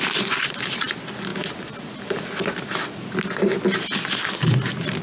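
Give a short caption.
A square of origami paper being folded and creased by hand: irregular crinkling, rustling and sharp crackles as the paper layers are bent and pressed flat.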